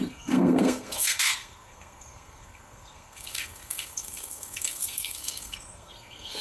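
A thump about half a second in, then beer being poured out of a can and splashing onto the ground, a hissing, dripping pour that lasts a couple of seconds.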